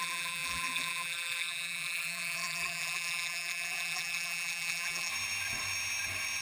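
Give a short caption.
Drag car engine running loud and steady, heard from a camera mounted on the car.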